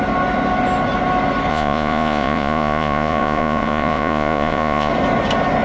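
EMD GP7 diesel-electric locomotive moving slowly, its 16-cylinder two-stroke 567 prime mover running with a steady drone and a steady high-pitched whine over it. A few faint clicks come through the middle.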